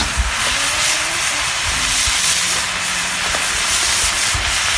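Chong cai greens, chilies and diced meat sizzling in a large iron wok, a steady hiss, with a spatula scraping and tossing them briefly at the start.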